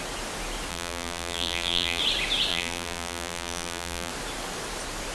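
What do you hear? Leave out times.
Forest ambience.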